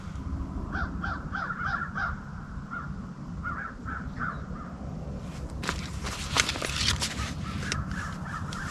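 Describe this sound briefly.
Birds calling.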